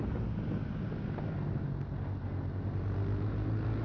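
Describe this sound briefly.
Honda CRF125's single-cylinder four-stroke engine pulling away.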